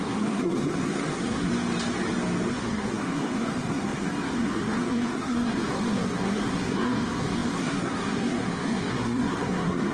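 Steady roar of a gas stove burner under a large iron kadai, with hot oil bubbling and sizzling as marinated meat pieces deep-fry.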